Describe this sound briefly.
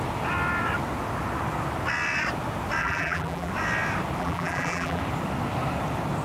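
Hooded crows cawing on a flyby: six harsh caws, loosely in pairs.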